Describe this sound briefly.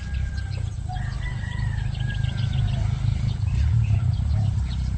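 Rural farmland ambience: small birds chirping and a rooster crowing faintly, over a steady high-pitched tone and a low rumble.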